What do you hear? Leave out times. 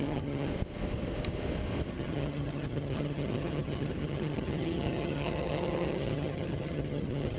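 Car engine at full racing effort on a track, its pitch climbing in long pulls through the gears and dropping at each shift or lift, under a thick steady rush of wind and road noise on the microphone.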